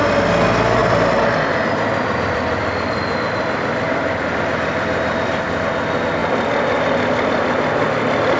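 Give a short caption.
A Case IH tractor's diesel engine running under load as it drives.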